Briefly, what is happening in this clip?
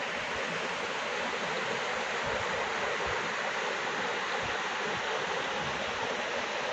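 A flooded river running fast over rapids and fallen trees: a steady rush of water.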